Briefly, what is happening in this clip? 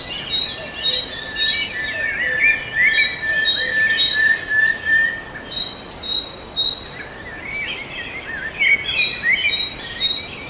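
Several songbirds singing at once in woodland, their songs overlapping.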